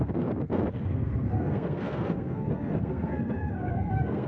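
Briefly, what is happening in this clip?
Wind buffeting the microphone over the running engine of a motorcycle moving along a dirt road, a steady rumbling rush.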